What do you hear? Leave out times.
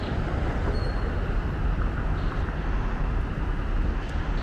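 Steady noise of heavy traffic on a multi-lane highway, tyres and engines blending into a constant wash with a strong low rumble.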